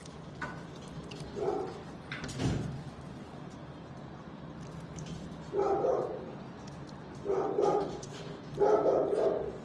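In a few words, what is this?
dog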